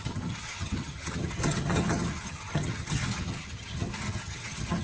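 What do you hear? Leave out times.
Pieces of battered fried chicken tipped from a bowl into a frying pan of sauce, landing in a run of irregular soft thumps and patters.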